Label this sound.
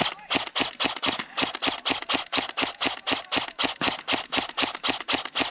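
airsoft gun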